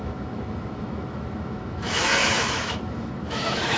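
Small electric motor whirring as it drives the brass gear train along the track and runs the wristblades out, in two runs: about a second long starting two seconds in, then a shorter one near the end.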